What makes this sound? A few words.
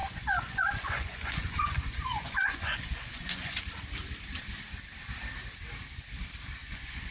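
dog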